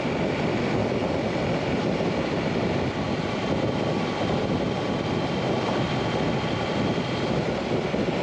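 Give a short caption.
Triumph Bonneville T120 parallel-twin motorcycle on the move, a steady engine note under heavy wind rush on the microphone.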